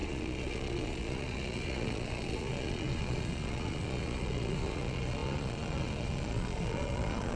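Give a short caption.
HO-scale brass F7 A-B diesel model set running on the track: a faint, steady whir of its electric motor and gearing, with a thin, constant whine.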